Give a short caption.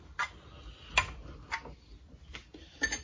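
Light, irregular metallic clinks and ticks from work on the steel liner puller and its threaded rod as the freed cylinder liner is drawn out of the block.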